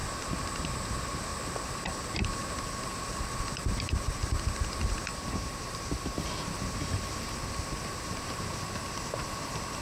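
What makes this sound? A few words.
horse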